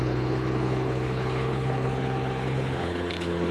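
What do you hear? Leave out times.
Ventrac 4500Z compact tractor's engine running steadily under load while its grapple bucket works.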